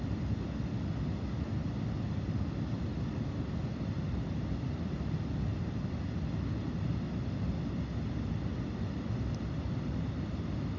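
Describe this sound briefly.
Water pouring over a wide, shallow river weir: a steady, low rushing sound that does not let up.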